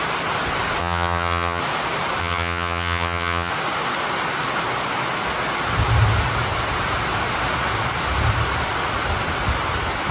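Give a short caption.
Thunderstorm.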